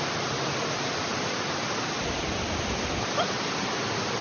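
Rushing water of a cave waterfall: a steady, even noise loud enough to drown out a voice.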